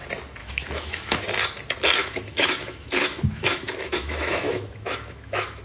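Person slurping up and chewing a mouthful of enoki mushrooms in spicy chili-oil broth: a quick run of irregular wet slurps and smacks.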